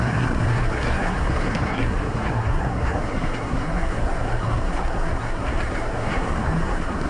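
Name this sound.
truck engine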